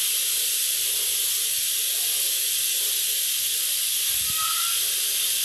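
Steady hiss of a pressure cooker cooking beans on the stove, with a soft low thump about four and a half seconds in.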